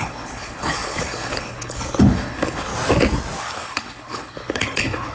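Scattered soft thumps and rustling from scuffling with a baby on carpet and from handling of the camera, the loudest thumps about two and three seconds in, with a few sharp clicks near the end.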